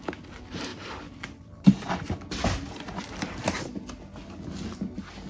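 Handling noises of a model wheel loader and its foam-lined wooden crate: rustling and scraping against the foam with light knocks, and one sharp knock about one and a half seconds in.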